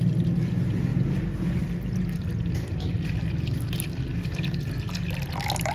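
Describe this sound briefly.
Milk pouring in a steady stream into a metal pot and filling it.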